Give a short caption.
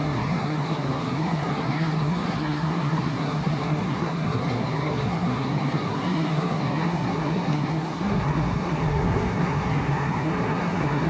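A fire truck's diesel engine running steadily, a constant low drone.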